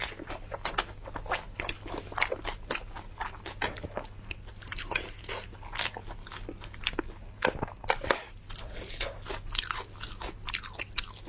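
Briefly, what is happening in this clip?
Close-miked eating: biting and chewing a crisp lettuce leaf wrapped around braised pork belly, with many short crunches and clicks.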